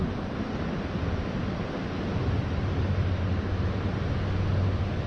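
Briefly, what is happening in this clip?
Steady rushing wash of wind on the microphone and flowing river water.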